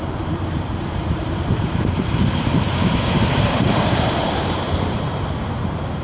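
Wind buffeting the microphone in irregular low gusts over a steady rush of noise, in which the distant roar of a Boeing 757-200 jetliner descending on approach is heard.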